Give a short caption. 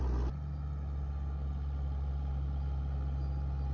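Heavy diesel engine of construction machinery running steadily with a low, even hum.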